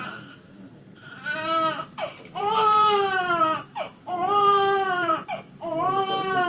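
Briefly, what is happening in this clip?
Newborn baby crying.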